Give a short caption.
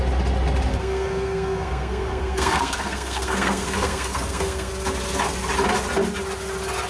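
Kubota SVL65 tracked skid steer's diesel engine running.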